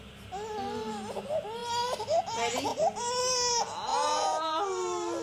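Infant crying: a string of high, wavering wails that starts about half a second in.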